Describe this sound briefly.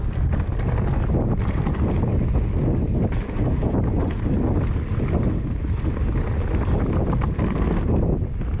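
Mountain bike ridden fast down a dirt forest trail: wind rushing over the camera microphone, with tyre rumble and short knocks and rattles from the bike over bumps.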